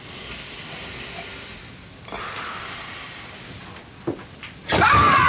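Slow, deep breaths, one long in-breath and one long out-breath, then near the end a sudden burst of loud laughter.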